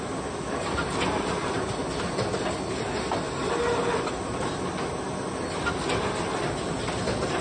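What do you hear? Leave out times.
Automatic rigid box making line running.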